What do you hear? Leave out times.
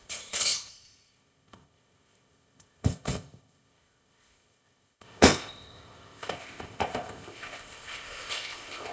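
Commercial bakery clatter: metal trays and utensils knocking and clinking against steel.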